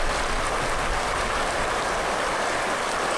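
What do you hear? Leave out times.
Steady rush of a flowing river, with wind rumbling on the microphone underneath.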